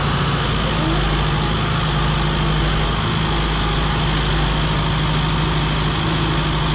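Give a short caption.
A work vehicle's engine running steadily at an unchanging speed.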